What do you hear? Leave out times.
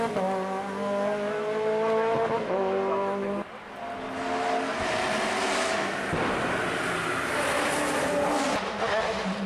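Competition car engines revving hard on a hillclimb, the pitch climbing through the gears and dropping off for corners again and again. A Peugeot 208 rally car comes first.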